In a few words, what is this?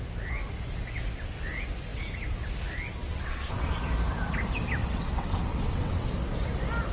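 bird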